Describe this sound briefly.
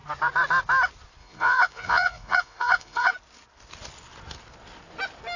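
Geese honking: many short, repeated calls, often overlapping.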